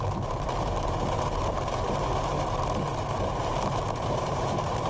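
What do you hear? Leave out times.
Steady road and rain noise inside a car's cabin while driving through a heavy downpour: tyres on the soaked road and rain on the body and windshield.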